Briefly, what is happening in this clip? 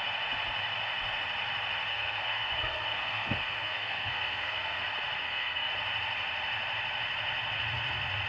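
Model Class 60 diesel locomotive's DCC sound decoder (Howes sound file) playing a steady diesel engine idle through its small speaker.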